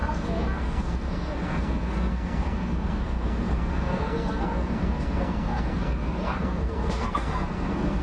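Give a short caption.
Moving passenger train heard from inside the carriage: a steady low rumble that runs on without a break, with other passengers' voices faintly underneath.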